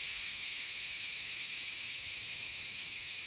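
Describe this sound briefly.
Effervescent Optisana multivitamin tablet fizzing as it dissolves in a glass of water.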